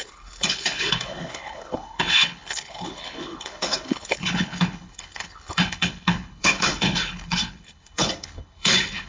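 A metal spoon clinking and scraping against a stainless steel frying pan while stirring chicken in curry sauce. The clinks come irregularly, with a run of quick ones past the middle and the sharpest one near the end.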